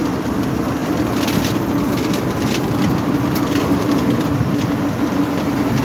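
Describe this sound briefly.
Running noise of a moving passenger train heard at an open coach door: a loud, steady rumble with a constant hum.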